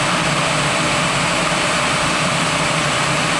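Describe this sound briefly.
Cockpit noise of a Learjet 45XR in descent: a steady rush of airflow with the hum of its jet engines. The tone and level shift abruptly several times.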